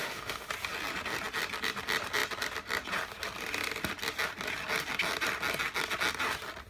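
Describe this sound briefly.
Latex modelling balloons squeaking and rubbing against each other and against hands as they are twisted and worked into a balloon animal.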